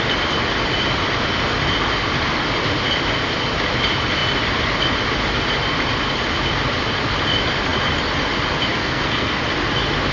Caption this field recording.
In der Privatbrauerei Stauder. Der Klang der Flaschenabfüllungsanlage. Inside the private brewery Satuder. The sound of the bottling. Projekt - Stadtklang//: Hörorte - topographic field recordings and social ambiences